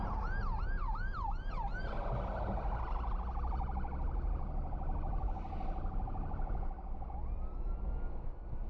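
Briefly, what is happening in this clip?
Steady road and engine noise inside a Peugeot car's cabin.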